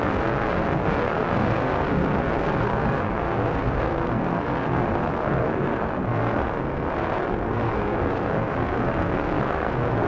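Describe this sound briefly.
Loud, steady rushing noise at a camera carried along in paramotor flight: airflow on the microphone mixed with the paramotor's engine, with no distinct engine tone standing out.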